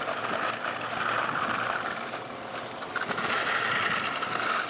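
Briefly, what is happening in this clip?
Purple Dirt Devil vacuum running with its brush roll, crunching and rattling as it sucks up soda-can pull tabs, plastic beads, small wooden blocks and grit from a carpet.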